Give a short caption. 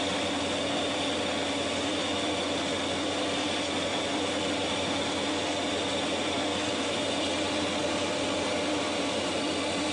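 Fish feed extruder line running.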